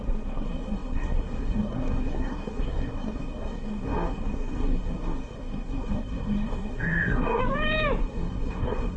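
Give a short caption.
A cat purring steadily and close by, with a few short kitten meows over it.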